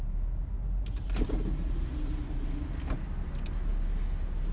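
Car's electric power window motor humming steadily for about two seconds as the driver's window is lowered, over the low steady rumble of the idling vehicle.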